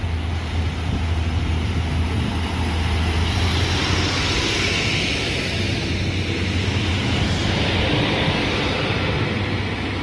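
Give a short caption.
Class 153 diesel railcar drawing along the platform with its underfloor diesel engine droning. It grows louder as it nears and passes.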